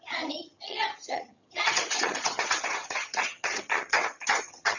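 A small group clapping by hand, a quick uneven run of many separate claps that starts about two seconds in, after a voice speaks briefly.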